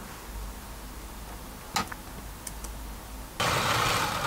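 A sharp click about two seconds in, then a Singer Symphonie domestic sewing machine starts stitching a second and a half later, running steadily and stopping near the end.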